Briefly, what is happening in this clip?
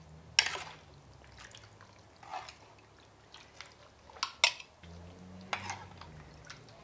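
Soaked dried chiles being scooped with a silicone spatula from a clay bowl into a glass blender jar: wet squelching and dripping, with a few sharp taps of the spatula against the jar and bowl.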